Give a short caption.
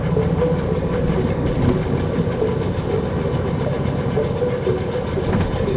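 Steady in-cabin road and engine rumble of a vehicle driving at moderate speed on a slushy, snow-covered highway.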